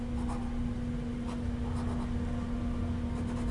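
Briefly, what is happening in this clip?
Ink pen scratching across sketchbook paper in short hatching strokes as a building is sketched, faint, over a steady low hum.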